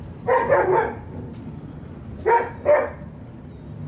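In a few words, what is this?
dog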